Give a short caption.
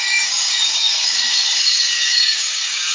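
Table saw running and cutting plastic sheeting.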